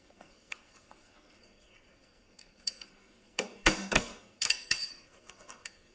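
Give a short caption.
A glass bowl knocking against the rim of a stainless steel pot and a spoon clinking and scraping in the pot.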